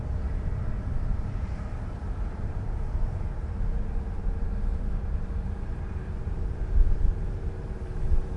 Microphone pointed at planes revving engines on tarmac
East Elmhurst, NY, USA, 3 March 2017, 11:30